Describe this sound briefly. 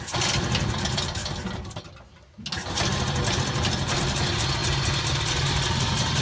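Daihatsu Midget MP5 three-wheeler's single-cylinder two-stroke engine being started.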